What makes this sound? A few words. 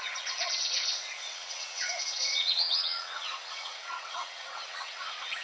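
birds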